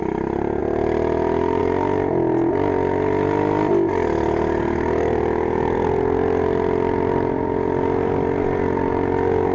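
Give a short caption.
A 110cc four-stroke dirt bike engine being ridden under throttle, its pitch rising and falling as the throttle is worked.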